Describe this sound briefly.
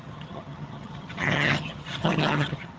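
A small dog growling and yelping in play with a toy in its mouth.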